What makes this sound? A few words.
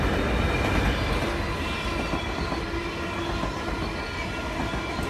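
train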